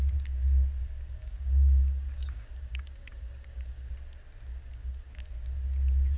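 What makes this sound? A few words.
goose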